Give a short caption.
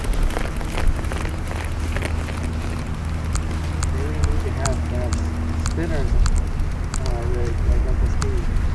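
Wind noise on the camera microphone.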